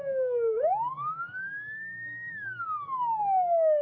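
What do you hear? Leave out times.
Police siren wailing steadily.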